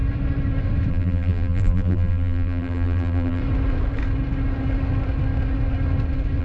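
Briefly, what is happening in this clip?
Wind rushing over a bike-mounted GoPro's microphone while riding along a paved path, a loud, steady rumble with a constant hum running through it and occasional faint ticks.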